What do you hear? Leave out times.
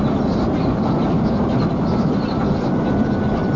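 Steady engine drone and road noise heard inside the cabin of an intercity coach cruising on a highway.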